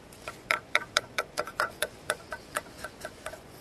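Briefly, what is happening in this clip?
Fingers tapping on the stones of a hollow stacked-stone wall.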